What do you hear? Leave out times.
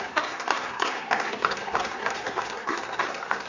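A group of people clapping their hands, many quick sharp claps overlapping.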